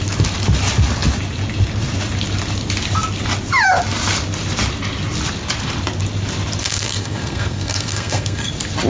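A cockapoo puppy gives one short whimper, a squeak falling in pitch, about three and a half seconds in, over faint rustling as the puppies move about.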